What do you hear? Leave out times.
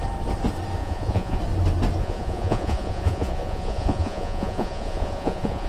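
Passenger train running, heard from inside a carriage: a steady low rumble with the continual irregular clatter of wheels over the rails.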